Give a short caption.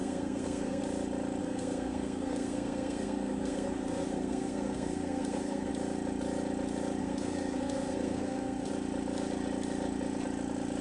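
Small air compressor running steadily to supply an airbrush, giving an even motor hum that does not change.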